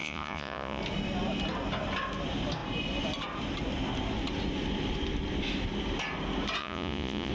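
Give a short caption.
Steady din of a steaming dye vat and running machinery, with repeated sharp metallic knocks and clinks as a steel pipe lever is worked on the vat's winch reel.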